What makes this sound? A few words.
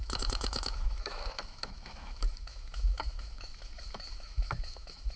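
paintball gun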